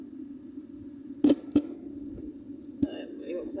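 Two sharp clicks about a third of a second apart, about one and a half seconds in, then a fainter click near three seconds, over a steady low hum. Faint voices come in near the end.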